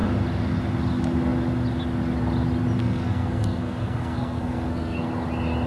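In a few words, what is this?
engine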